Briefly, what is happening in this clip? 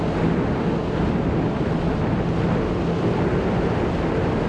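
Sea-Doo Fish Pro personal watercraft running under way over choppy water, with wind buffeting the microphone and water rushing along the hull over a steady engine hum.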